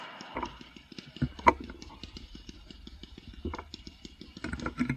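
Fireworks display: several sharp bangs of shells bursting, the loudest about one and a half seconds in and a cluster near the end, over a rapid, even ticking of about eight to ten a second.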